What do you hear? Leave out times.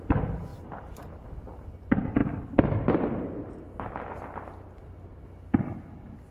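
Aerial firework shells bursting about 500 m away.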